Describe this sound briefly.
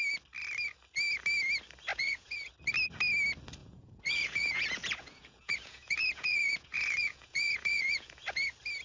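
Bat squeaking.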